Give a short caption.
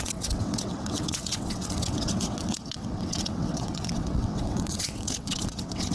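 Plastic wrapping crackling and tearing as it is peeled off a small round cosmetic jar. A few light clicks of handling come first.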